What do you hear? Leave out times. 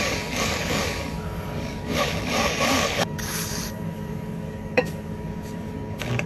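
Electric drill boring through the hardened steel of a knife tang cut from an old circular saw blade, in two spells.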